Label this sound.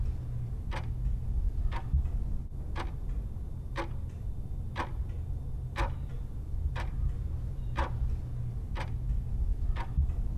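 clock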